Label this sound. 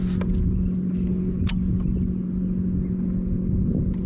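electric motor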